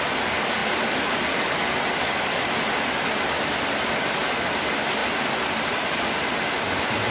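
Steady, even hiss of background noise with no distinct events. A short hum of a voice comes near the end.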